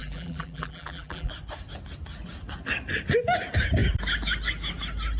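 Laughter in quick repeated pulses, loudest about three and a half seconds in.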